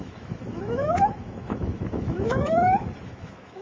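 A toddler's voice making two long, rising wordless cries, with a third starting at the end, over wind rumbling on the microphone.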